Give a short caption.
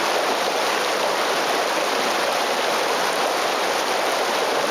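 A waterfall of several strands pouring into a river pool: a steady, unbroken rush of falling water.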